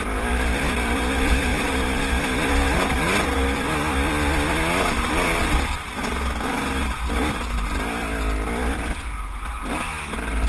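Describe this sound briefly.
Dirt bike engine running under load on a rough uphill trail, its pitch rising and falling with the throttle and dropping off briefly several times, with wind rumbling on the microphone.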